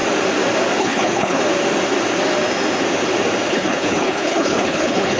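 Steady rushing hiss of air flowing past a glider's canopy, heard from inside the cockpit in flight. A faint tone wavers up and down in pitch beneath it.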